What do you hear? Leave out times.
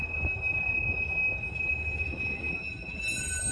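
Heritage tram's steel wheels squealing on the street rails as it runs.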